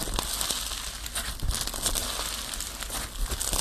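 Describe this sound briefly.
Kokomo Slime's 'Frosted Popping Candy' crunchy slime being squeezed and pressed by hand, making a dense run of crackles and crinkling pops with brief lulls now and then.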